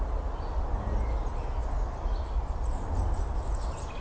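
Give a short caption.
Forest ambience: a steady low rumble and hiss with many short bird calls and chirps scattered throughout.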